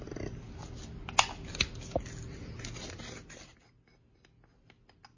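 Close handling noise from hands working cannabis into a metal grinder: scratching and rustling with a few sharp clicks. It cuts off abruptly to near silence about three and a half seconds in.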